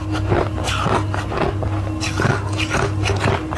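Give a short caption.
A mouth biting and chewing crushed white ice, close up.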